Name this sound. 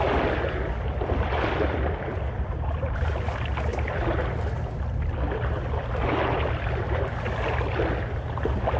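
rustling leaves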